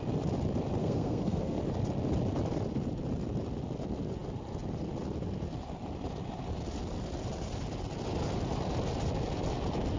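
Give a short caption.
Steady rush of wind on the microphone at the open window of a moving passenger train, over the low rumble of the coaches running on the track.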